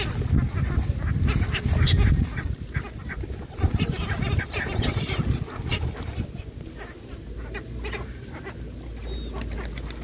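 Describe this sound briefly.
A flock of gulls and mallard ducks calling over and over in short calls.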